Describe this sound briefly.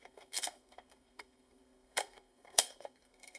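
Irregular small plastic clicks and short scratchy rattles from a VHS cassette being handled and its tape wound back up by hand, over a faint steady hum.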